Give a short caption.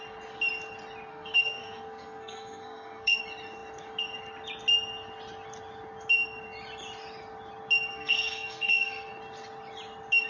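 Bell miners (bellbirds) calling.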